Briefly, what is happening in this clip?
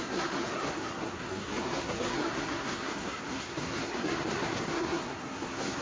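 Freight train of tank cars rolling past at close range.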